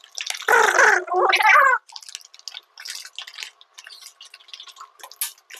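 Liquid sloshing inside a capped plastic bottle being shaken to mix two liquid supplements. The sloshing is loudest in the first two seconds, then thins out to lighter scattered splashes.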